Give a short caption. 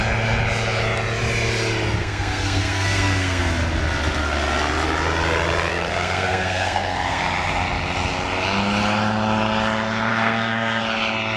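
Simonini Victor 100 hp engine and propeller of an AM-FIB amphibious flex-wing trike in flight, running steadily with its pitch sweeping down and up several times as the craft banks and passes by.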